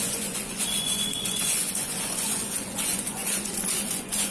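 Aluminium foil crinkling and crackling irregularly as it is folded and rolled by hand into a tube.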